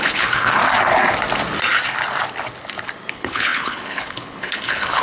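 Spatula stirring a thick, creamy fruit-and-nut salad in a glass bowl, with light clicks of the spatula against the glass. Louder for the first two seconds, then softer.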